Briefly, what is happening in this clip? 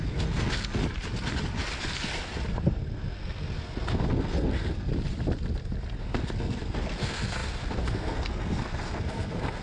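Mountain bike ridden fast down a rough dirt singletrack: wind rushing over the microphone with a steady rumble of tyres on the trail and repeated clattering knocks from the bike over bumps.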